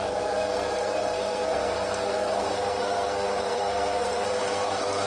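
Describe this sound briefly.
Electric tilt-head stand mixer beating softened butter and icing sugar in a steel bowl.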